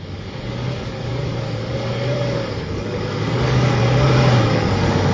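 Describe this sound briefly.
Isuzu D-Max pickup's engine working hard up a steep loose-rock climb, its note wavering as the revs rise and fall, with tyres crunching over stones. It grows louder as the truck comes close.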